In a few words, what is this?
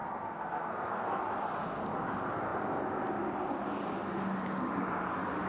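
vehicle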